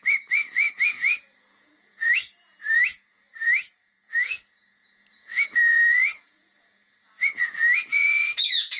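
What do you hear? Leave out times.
Whistling: a long series of short whistles on much the same pitch, each with a quick turn up or down, separated by short pauses.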